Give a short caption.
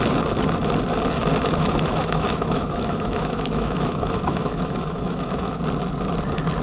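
Bicycle rolling along an asphalt road in a hail shower: a steady rumble and rattle of tyres and frame, with scattered sharp ticks of hailstones striking the bike and the handlebar-mounted camera.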